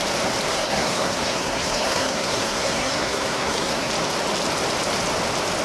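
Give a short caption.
Heavy thunderstorm downpour: rain falling hard and steady without a break.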